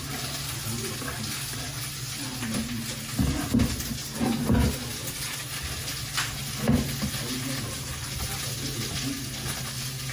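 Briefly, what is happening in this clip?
A few sharp knocks of items being handled and set down on a kitchen counter.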